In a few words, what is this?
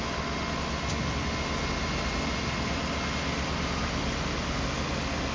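construction machinery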